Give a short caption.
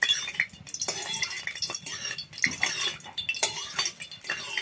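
A steel spatula scraping and clinking against the inside of a metal kadai in irregular strokes.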